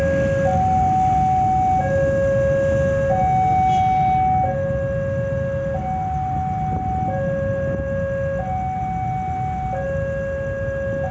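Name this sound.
level crossing alarm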